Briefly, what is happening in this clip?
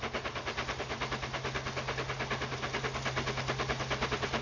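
Steam-hauled passenger train approaching and running past at speed.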